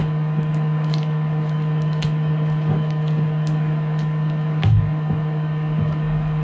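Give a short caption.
Scattered light clicks and taps from a plastic uncapping scratcher working the wax cappings off a wooden honey frame.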